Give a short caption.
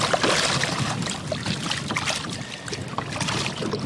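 Seawater splashing and sloshing against a boat's hull as a hooked tarpon is held alongside and released.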